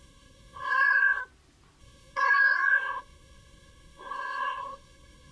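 Domestic cat meowing to be fed: three clear meows, each under a second long, a little under a second apart, each holding its pitch then dipping slightly at the end.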